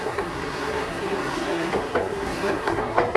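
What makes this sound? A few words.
knocks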